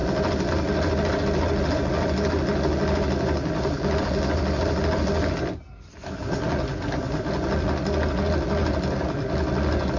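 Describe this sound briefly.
A small electric machine motor running steadily in long stretches.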